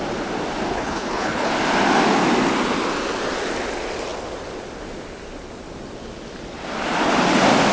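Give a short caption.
Sea waves breaking and washing up a shell-strewn sand beach, rising and falling in three surges.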